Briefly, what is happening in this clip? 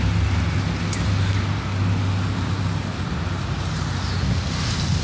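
Steady low outdoor background hum with no clear single source.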